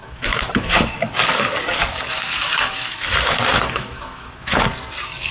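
Packaging rustling and crinkling as items are handled, with a few sharp clicks early and one sharp knock just before the end.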